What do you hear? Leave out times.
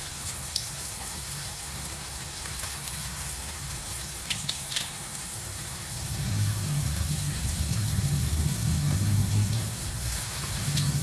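Bread-and-semolina dough fingers deep-frying in hot oil in a pan.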